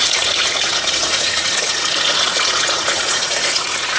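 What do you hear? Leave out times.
Tap water pouring and splashing into an aluminium basin of guavas as a hand swishes the fruit to wash them.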